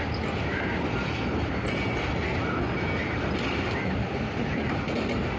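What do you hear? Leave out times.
Passenger train coaches rolling past at low speed, a steady rumble with the wheels clicking over the rail joints and a few brief faint wheel squeals.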